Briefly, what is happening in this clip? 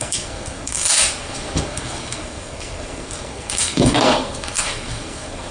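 Short rasps and rustles of hands handling a roll of adhesive tape, scissors and string on a table top.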